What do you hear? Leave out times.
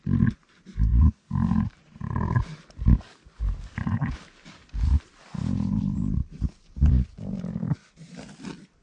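A ewe making repeated short, low calls to her newborn lamb while she licks it: the soft maternal call a ewe gives a lamb just born.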